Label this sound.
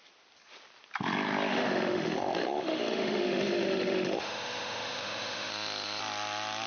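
chainsaw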